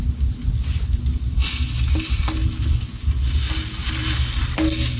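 A pizza slice sizzling on the hot steel top of a wood stove, the hiss swelling about one and a half seconds in, with a few light clicks as the slice is shifted by hand over a steady low rumble.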